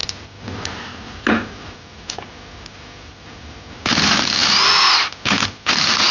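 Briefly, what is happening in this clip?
Cordless power driver with a socket spinning a bolt on a two-stroke motorcycle engine's stator side, run in three short bursts with the motor pitch rising and falling.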